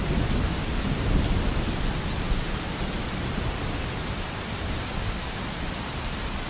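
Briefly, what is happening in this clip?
Thunderstorm ambience: steady rain with low, rolling thunder that swells and fades.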